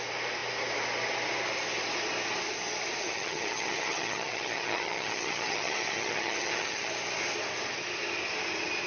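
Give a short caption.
Gas welding torch hissing steadily, its flame blown into a stock Yamaha Lexi muffler can to burn out the internal baffles.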